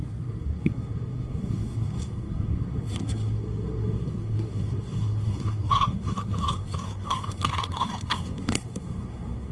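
Fired-clay bow-drill spindle grinding and squeaking against a limestone block as the bow is sawed back and forth, in a quick run of squeaky strokes starting about five and a half seconds in, over a steady low hum. The strokes end with a single sharp crack as the ceramic spindle fails after only a few turns.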